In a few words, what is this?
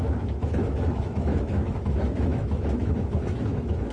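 washing machine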